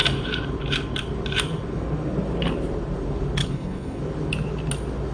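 Light metallic clicks and taps from handling the steel nosepiece and mandrel of a hand rivet nut tool: a quick cluster in the first second and a half, then a few single clicks spread through the rest.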